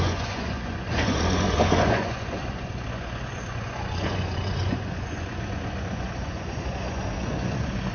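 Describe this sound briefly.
Heavy diesel truck and earthmoving machinery running steadily.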